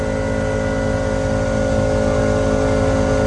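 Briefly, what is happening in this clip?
Air carbon arc gouging on steel.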